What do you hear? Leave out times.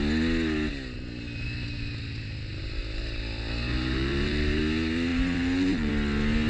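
TXR250X dirt bike engine on a dirt circuit, revving up and easing off again and again, its pitch climbing under throttle and falling away.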